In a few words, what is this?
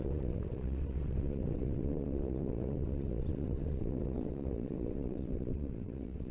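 wind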